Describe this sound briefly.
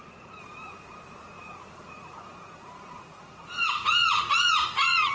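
Gulls calling.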